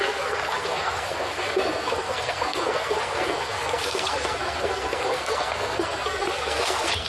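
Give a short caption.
Shallow forest stream trickling and sloshing.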